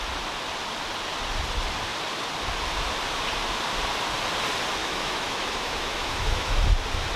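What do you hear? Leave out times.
Wind rushing through forest trees, with low rumbling gusts hitting the microphone.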